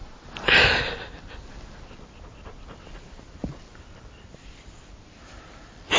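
A person crying: two loud, sharp sniffing breaths, one about half a second in and a shorter one near the end, with quiet in between.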